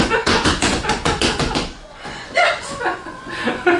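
A woman laughing and crying out while a man presses hard on her hip during a massage, with a quick run of about ten sharp taps in the first two seconds, then more voice sounds.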